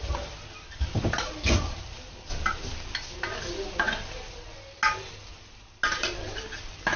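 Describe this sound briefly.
A metal fork scraping and tapping against the inside of an opened tin can as canned tuna is knocked out into a pan, with irregular clinks and a few sharper knocks. A light sizzle runs from the pan underneath.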